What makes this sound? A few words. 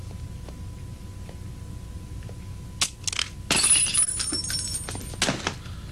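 breaking glass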